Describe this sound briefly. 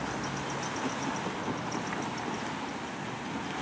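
Car tyres hissing on wet pavement as traffic passes.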